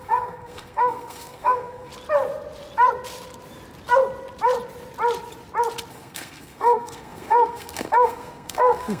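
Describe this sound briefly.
Hunting hounds barking treed.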